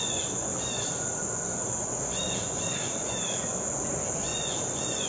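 Steady high-pitched drone of an insect chorus, with short chirps repeated in twos and threes over it.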